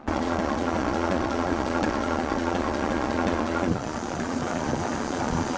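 Diesel shunting locomotive (ChME3) idling with a steady low hum and rumble, slightly quieter after a short dip about three and a half seconds in.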